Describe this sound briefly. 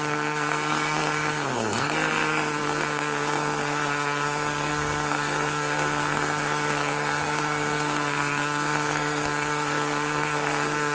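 Tamiya 1/10 RC car's small two-stroke nitro glow engine running at idle with the glow igniter still on.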